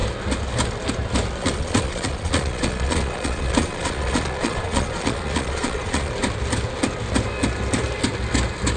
新莊棒球場, New Taipei City, Taiwan - Baseball field
15 November, ~20:00